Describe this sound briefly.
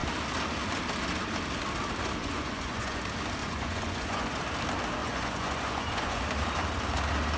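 Steady outdoor background noise with an uneven low rumble and a few faint ticks.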